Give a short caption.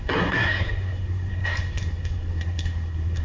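Small metal engine parts and hand tools clinking and tapping against each other and the workbench during hand disassembly of a Honda XR70 engine.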